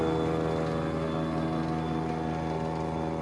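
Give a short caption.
PowerSmart 80V battery-powered two-stage snowblower running steadily with a loud, even electric motor whine as it clears slushy snow.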